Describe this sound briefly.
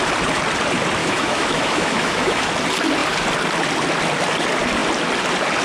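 Shallow rocky stream running steadily.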